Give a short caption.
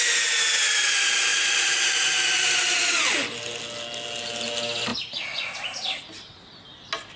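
Makita cordless drill boring and countersinking screw holes in a board.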